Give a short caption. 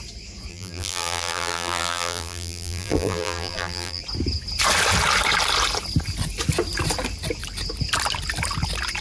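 Hands swishing and rubbing chicken pieces in a plastic bowl of water.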